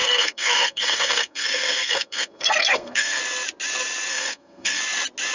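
Battery-powered mini cordless chainsaw run in about a dozen short trigger bursts, the motor and chain starting and cutting off each time as the chain carves into a wooden block.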